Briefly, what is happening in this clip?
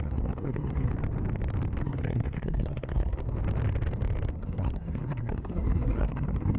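Wind buffeting the microphone of a mountain bike's camera on a fast dirt descent, mixed with the rush of the tyres and a steady rattle of the bike over the rough trail.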